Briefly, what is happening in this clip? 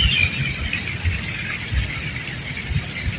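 Evening outdoor ambience: a steady high-pitched insect drone.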